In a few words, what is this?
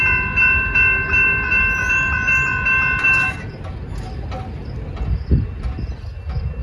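train and crossing bell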